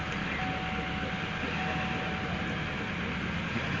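A vehicle driving over a rough dirt field, heard from inside the cab as a steady engine-and-driving noise, with a thin steady whine that breaks off a few times.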